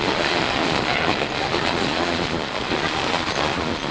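Running noise of a moving passenger train, heard from inside one of its coaches: a steady rumble with the clatter of wheels over the rails.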